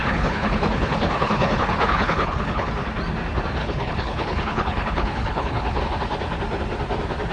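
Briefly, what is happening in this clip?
Lancashire & Yorkshire Railway No 752 steam locomotive and its train running away along the line, the sound slowly fading as it recedes.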